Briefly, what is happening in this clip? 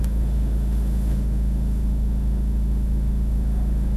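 A car's engine and road noise while driving, a steady low rumble.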